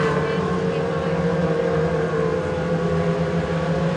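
A pack of mod lite dirt-track race cars running together at speed, their engines making a steady, even drone.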